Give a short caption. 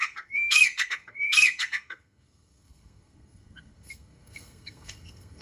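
Grey francolin calling.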